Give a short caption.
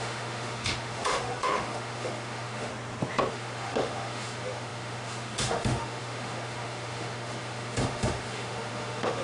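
Heavy Chinese cleaver chopping through roast poultry, bone and all, onto a thick wooden chopping block: about a dozen sharp chops, mostly in quick pairs or threes with pauses between, over a steady low hum.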